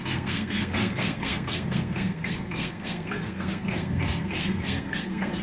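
Fine-mist pump spray bottle of rose water pumped rapidly, with short hissing sprays at about four a second, misting onto a face.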